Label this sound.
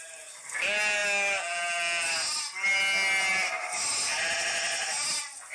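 sheep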